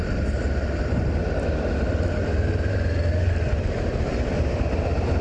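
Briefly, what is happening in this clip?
Honda CB500X parallel-twin motorcycle engine running at cruising speed, with steady wind rush and road noise over the camera.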